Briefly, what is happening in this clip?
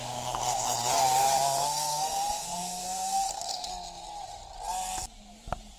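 Rally cars, among them a Peugeot 205 and Renault Clios, passing one after another at full throttle.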